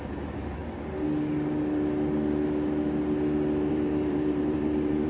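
A steady machine hum, made of a few steady tones, comes on about half a second in and keeps running.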